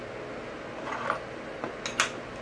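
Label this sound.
axle nut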